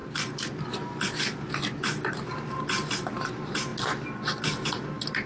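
Scissors snipping through a paper plate in a string of short, irregular cuts, with one louder snip about two-thirds of the way through.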